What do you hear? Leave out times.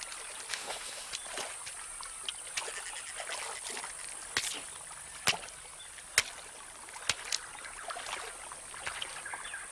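Yacare caimans feeding in a shallow pool: faint splashing and sloshing of water, with scattered sharp snaps and clicks.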